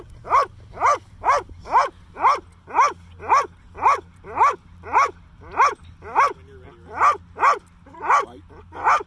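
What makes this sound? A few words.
dog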